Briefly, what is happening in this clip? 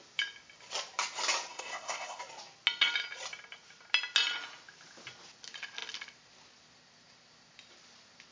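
Kitchen clatter.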